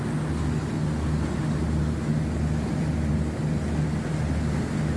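A motor boat's engine running under way at cruising speed, a steady low drone with a slow throb, over the rushing churn of the wake behind the stern.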